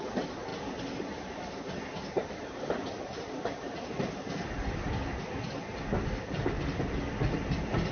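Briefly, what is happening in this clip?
Carriage of a heritage steam train running along jointed track, heard from an open window: a steady rumble of wheels on rail, with irregular sharp clicks and clunks from the rail joints and points.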